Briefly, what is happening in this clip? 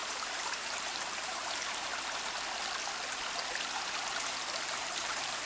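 Shallow rocky creek running over stones: a steady rush of moving water.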